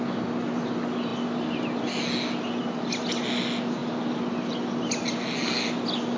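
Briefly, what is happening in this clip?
Birds chirping and calling in short bursts, heard over an even background hiss and a steady low hum.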